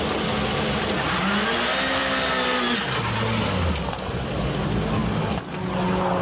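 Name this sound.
race car engine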